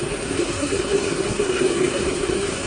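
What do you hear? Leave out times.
Steady low hum with an even hiss, the background noise of an old home-video recording.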